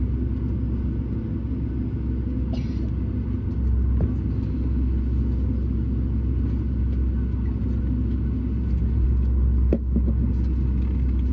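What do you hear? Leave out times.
Cabin noise of a Boeing 737-900ER taxiing, heard from a window seat beside its CFM56 engine: a steady low rumble from the engines at taxi power and the rolling airframe.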